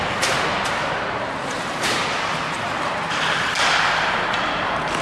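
Three sharp knocks in an ice rink, with the last one the loudest, over a steady hiss of rink noise and faint voices.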